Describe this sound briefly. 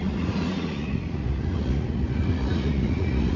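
Double-stack container train of well cars rolling past close by: a steady rumble of steel wheels on rail with repeated clacks as the wheels cross rail joints, and a wavering high squeal from the wheels.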